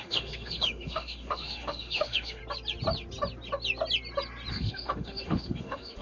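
A brood of young chicks peeping constantly, many quick high-pitched chirps overlapping, with hens clucking underneath.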